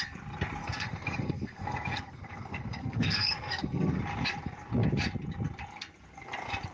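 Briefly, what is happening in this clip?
Geared borewell pump lifting winch at work, its gear teeth and ratchet pawl clicking irregularly as the rope and pump pipe are hauled up out of the borewell.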